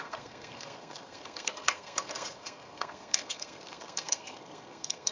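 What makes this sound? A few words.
screwdriver bit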